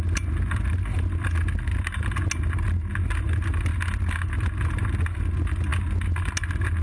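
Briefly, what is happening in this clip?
Steady low rumble of wind and road vibration picked up by a seat-post-mounted GoPro Hero 2 on a road bike rolling along asphalt, with scattered small clicks and rattles throughout.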